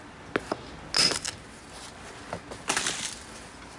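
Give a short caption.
Obsidian biface being knapped.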